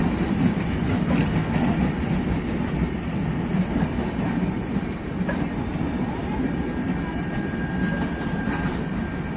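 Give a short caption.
Passenger coaches of an express train rolling past close by: a steady rumble of steel wheels on the rails, with frequent light clicks as the wheels pass over the rail joints.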